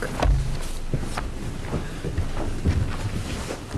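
A few scattered clicks and soft knocks from papers and pens being handled on a meeting table, picked up by a table microphone.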